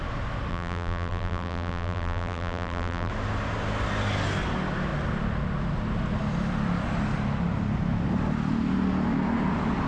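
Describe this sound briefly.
Road traffic heard from a moving bicycle: a steady rumble of road and wind noise with motor vehicles swelling past several times.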